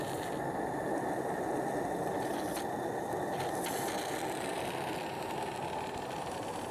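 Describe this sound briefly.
Live-steam model truck's small steam engine running under way.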